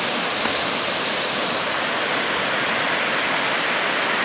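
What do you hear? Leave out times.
Waterfall plunging into its pool: a steady, even rush of water.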